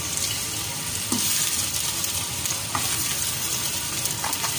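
Blue crabs frying in hot oil in a wok with garlic, ginger and onion: a steady sizzle. A few light knocks come through it.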